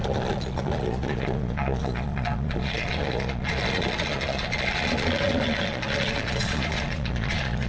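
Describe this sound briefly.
An engine running steadily.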